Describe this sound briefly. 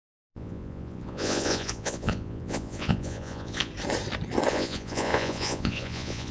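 Close-miked biting and chewing of tteokbokki, chewy rice cakes and fish cake in spicy sauce, with irregular wet mouth clicks and smacks.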